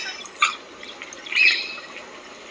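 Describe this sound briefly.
A flock of birds: about a dozen short, irregular bursts of squawking and wing flapping.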